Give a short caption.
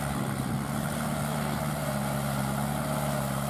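Kubota L5018VN tractor's 50 hp four-cylinder 2.4-litre diesel engine running under load while driving a rear rotary tiller through dry paddy stubble.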